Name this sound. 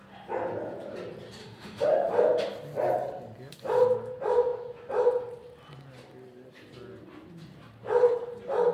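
dog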